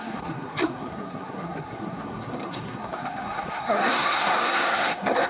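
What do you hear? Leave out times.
Wood lathe spinning a mulberry bowl blank while a drill bit in a tailstock Jacobs chuck bores into its centre.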